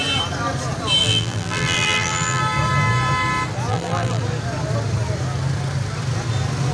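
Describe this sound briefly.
Vehicle horns honking in a busy street.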